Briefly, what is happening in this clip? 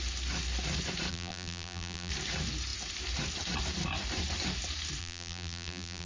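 Ripe tomatoes being grated on a stainless-steel box grater: many quick, wet rasping strokes over a steady hiss.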